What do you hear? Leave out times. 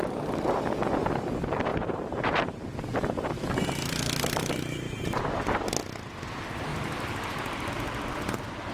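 Motorcycle engines running during a group ride, their pitch rising and falling with the throttle, with wind rushing over the microphone.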